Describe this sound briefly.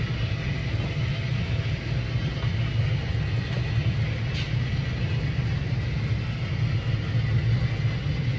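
Model freight train, pulled by a Texas and Pacific GP9 model locomotive, running along layout track: a steady low rumble of the cars' wheels on the rails and the locomotive's motor, with a couple of faint clicks.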